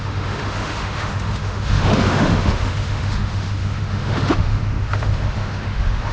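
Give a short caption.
Seaside water and wind noise: waves washing against the breakwater over a steady low rumble.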